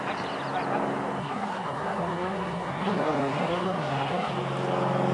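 Four-rotor quad airplane's motors and propellers humming steadily in flight, with one even, pitched tone throughout; it grows louder about three seconds in and again near the end.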